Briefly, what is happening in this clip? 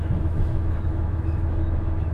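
Inside a KiHa 110-series diesel railcar with a Cummins engine, on the move: a steady low engine drone mixed with the rumble of wheels on rail.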